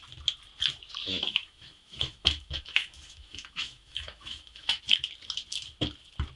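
Hands kneading soft yeast dough on a wooden table: irregular thumps and pressing sounds as the dough is pushed, folded and turned.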